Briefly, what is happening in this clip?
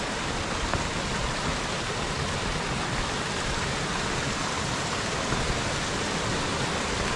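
Small waterfall rushing and splashing in a steady, even hiss, growing slightly louder, its flow low so that only a small fall runs.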